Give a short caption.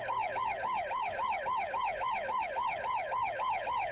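Emergency-vehicle siren in a fast yelp.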